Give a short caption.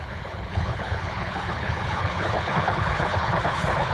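DART electric commuter train passing, its wheels clicking over the rail joints.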